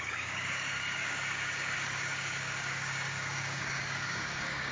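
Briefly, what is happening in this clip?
Torqeedo 1003 electric outboard motor running under way.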